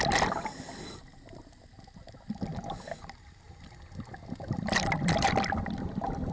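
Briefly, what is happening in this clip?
Scuba diver's regulator breathing heard underwater.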